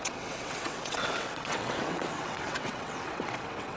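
Steady background hiss with a few faint, scattered clicks and rustles of handling and movement, the first as the headlight switch is turned.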